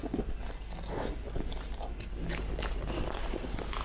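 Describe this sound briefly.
A person biting and chewing soft sponge cake close to a clip-on microphone, with irregular small wet clicks and smacks from the mouth.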